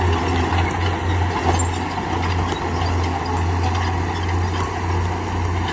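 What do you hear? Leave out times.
Diesel engine of a heavy earthmoving machine running steadily, with a few sharp metallic clicks and clanks over it.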